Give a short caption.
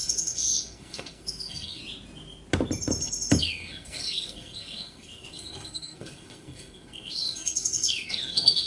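Canaries chirping and singing in bouts of short, rapid, high-pitched trills.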